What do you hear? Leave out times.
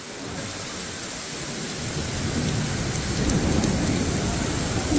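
Heavy rain pouring steadily in a thunderstorm.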